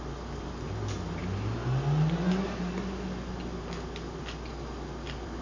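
A person chewing a mouthful of a soft tortilla wrap, with faint mouth clicks. About a second in comes a low hummed 'mmm' that rises in pitch and holds briefly.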